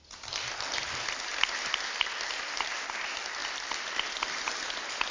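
Applause from the audience and panel: many hands clapping at a steady level, starting a moment in, after a brief lull.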